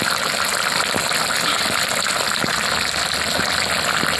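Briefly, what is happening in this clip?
Jackfruit curry simmering in a kadai: a steady sizzling hiss with scattered small pops and crackles as the gravy bubbles.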